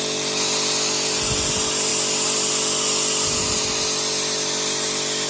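Karcher K4 electric pressure washer running under load: its motor and pump give a steady hum beneath the loud hiss of the water jet spraying from the lance.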